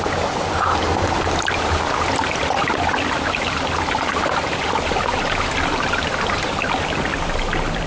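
Shallow mountain stream trickling and splashing faintly over rocks, with many small drips and plinks.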